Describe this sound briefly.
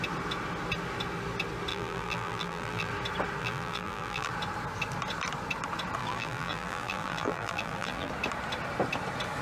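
Strong thunderstorm wind rushing steadily through tall grass and trees, with scattered light ticks.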